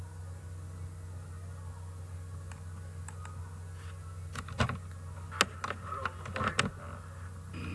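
A steady low hum with a few sharp clicks and knocks between about four and a half and six and a half seconds in.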